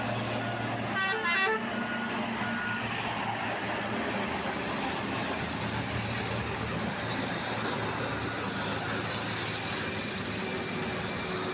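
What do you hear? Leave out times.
Diesel engine of a Hino heavy truck hauling an excavator on a lowbed trailer, running steadily under load as it passes slowly.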